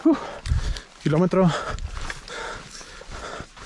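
A man's voice: a brief vocal sound near the start, then a longer drawn-out one about one and a half seconds in, with a low thump between them.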